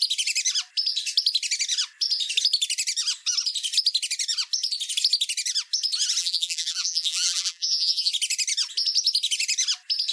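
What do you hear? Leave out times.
Lesser whistling ducks calling.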